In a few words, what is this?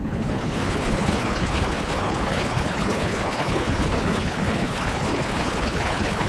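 rain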